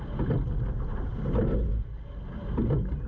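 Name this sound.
rowing boat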